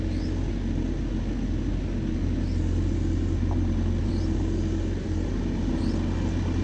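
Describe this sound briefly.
Bobcat E42 mini excavator's diesel engine running steadily as the machine travels on its tracks, a strong low hum that grows louder as it comes closer.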